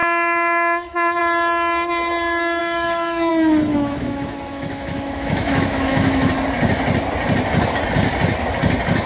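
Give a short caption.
Indian Railways Janshatabdi express train's electric locomotive horn, sounding long steady blasts broken by many short gaps as the train approaches on a curve.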